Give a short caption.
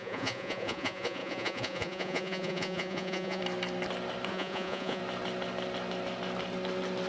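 Ice cream batch freezer running as it extrudes a finished batch.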